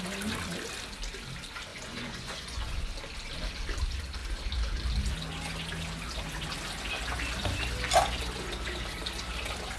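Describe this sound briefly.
Chopped greens being tossed and mixed with chopsticks in a large bowl: a soft, wet rustling with a few sharp clicks.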